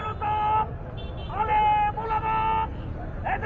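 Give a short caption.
Slogans chanted in a man's shouted voice through a megaphone: short, steady-pitched syllables in three rhythmic bursts with brief pauses between, over the low rumble of a crowd.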